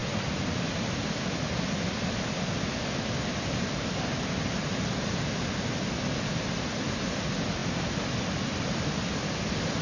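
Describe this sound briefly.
Floodwater pouring over a mill dam and churning in the whitewater below it: a steady, unbroken rush of falling water.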